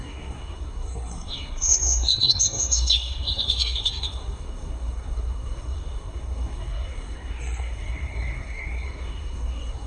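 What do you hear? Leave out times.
Birds singing in several short bursts of quick, high-pitched chirping, with pauses between phrases, over a faint steady low hum.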